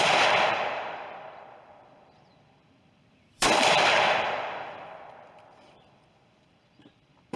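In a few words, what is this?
rifle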